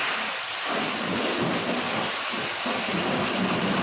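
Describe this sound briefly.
High-pressure washer jet spraying water onto a pickup truck's body.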